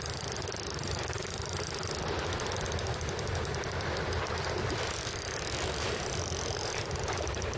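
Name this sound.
fishing reel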